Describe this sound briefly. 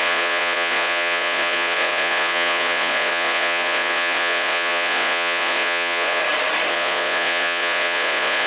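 Small electric animal feed pellet mill running steadily, a loud even machine hum.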